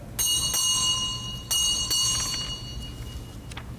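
A small high-pitched bell struck four times, in two quick pairs about a second apart, each stroke ringing on and fading: the bell that signals the start of Mass.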